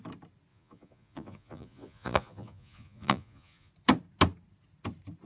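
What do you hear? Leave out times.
Plastic casing and filter grille of a dehumidifier being handled: a string of sharp clicks and knocks.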